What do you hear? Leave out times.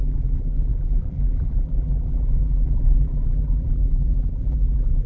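Steady low rumble of a car's engine and tyres heard from inside the cabin while driving slowly.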